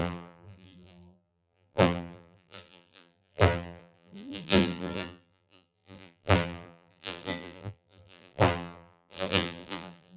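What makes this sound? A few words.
hammer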